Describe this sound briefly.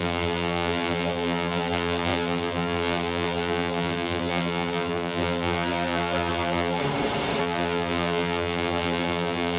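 E-2D Hawkeye's twin turboprop engines running steadily on a carrier deck before a catapult launch, with a constant propeller drone.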